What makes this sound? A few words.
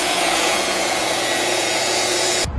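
power tool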